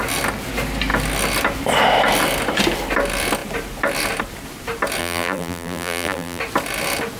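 A threading die in a lathe die holder being turned by hand on a small steel bolt thread: irregular metallic clicks and knocks, several a second, with a low hum during the first half.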